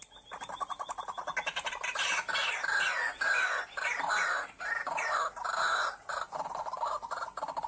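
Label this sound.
waterhen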